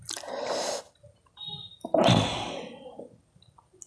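A woman breathing out heavily twice, a softer breath near the start and a louder, sigh-like exhale about two seconds in.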